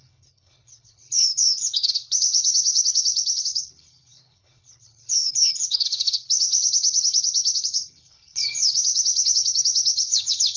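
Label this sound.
songbird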